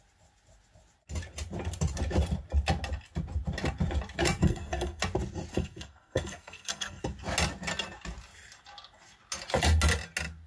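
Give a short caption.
Hand tools and gloved hands working on the metal parts of an old pressure gauge as it is taken apart: irregular scraping, clicking and knocking in bursts.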